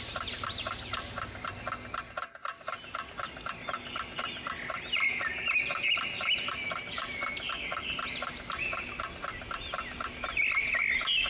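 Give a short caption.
A clock ticking steadily.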